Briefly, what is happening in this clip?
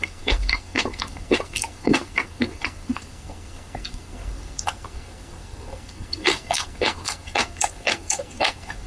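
Close-up chewing of raw spoon worm (fat innkeeper worm) sashimi.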